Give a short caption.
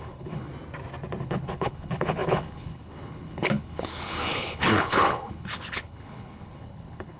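Scratching and scraping on a scooter's plastic body panel as dried superglue residue is scraped off with a fingernail and a small plastic razor scraper.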